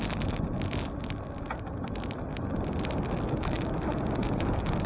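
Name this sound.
wind noise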